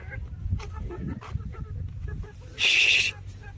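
A chicken squawks once, briefly and harshly, about three seconds in, over faint yard noise.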